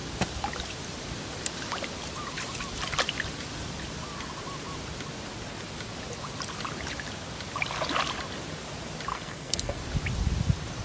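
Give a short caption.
Footsteps wading through shallow water in a flooded rice paddy: legs sloshing and splashing through water and mud among the rice plants, in uneven clusters of strides.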